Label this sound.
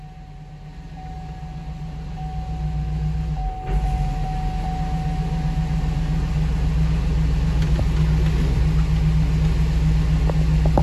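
car engine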